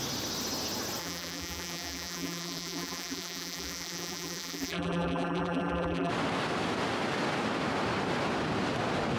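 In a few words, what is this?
insects, surf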